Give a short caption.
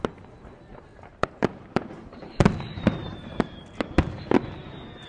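Fireworks display: aerial shells bursting in a string of sharp, irregular bangs.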